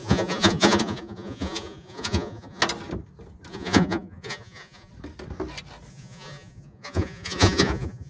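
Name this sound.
boat hull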